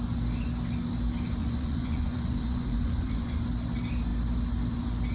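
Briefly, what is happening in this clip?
An insect chirping: short, repeated chirps at a steady, middling pitch, over steady hiss and a low electrical hum.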